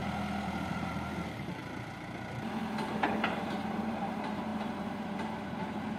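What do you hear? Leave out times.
Diesel engine of a backhoe loader running steadily.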